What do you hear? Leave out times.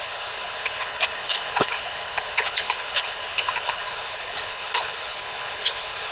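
Computer keyboard keystrokes as a command is typed: quiet, irregular clicks, a few at a time.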